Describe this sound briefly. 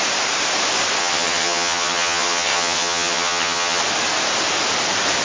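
Steady rush of a fast-flowing creek running high and muddy.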